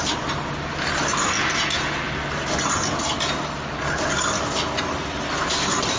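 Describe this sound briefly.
Wire mesh welding machine for 358 fence mesh running in production.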